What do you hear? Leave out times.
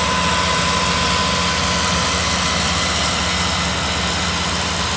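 Rice combine harvester running steadily as it cuts a ripe paddy, an even engine hum.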